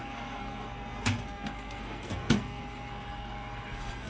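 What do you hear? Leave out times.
Countertop air fryer oven running with a steady fan hum and a thin steady whine, while its wire basket is slid back onto the rack and the door handled: a few light metal clicks and knocks.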